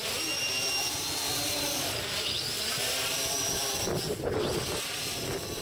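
Multirotor whine from the WhirlWind 600 V-tail quadcopter's four 2212 1000 kV brushless motors and propellers in flight. The pitch rises and falls as the throttle changes through rolls, with a louder rush about three and a half seconds in.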